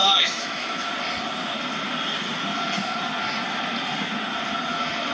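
Steady background noise from a televised football match heard through a TV speaker, after a brief burst of commentary in the first half-second.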